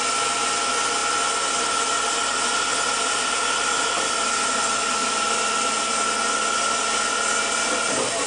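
Beka-mak BMSO 320GLH hydraulic metal-cutting bandsaw cutting a workpiece on its automatic cycle: a steady whine from the running blade and drive, with a lower hum joining about halfway. Both stop shortly before the end as the cut finishes and the saw head lifts.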